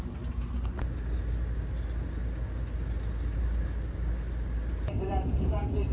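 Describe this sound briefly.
Amtrak passenger train heard from inside the coach, a loud steady low rumble as it crosses a steel bridge.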